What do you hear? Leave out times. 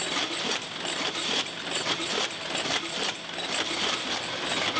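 Can-making machinery on a three-piece aerosol can body line running at production speed: a steady, dense metallic clatter of tinplate can bodies and machine mechanisms, with no letup.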